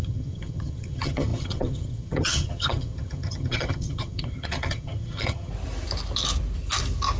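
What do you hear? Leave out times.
Hard, dry katapan biscuit being bitten and chewed.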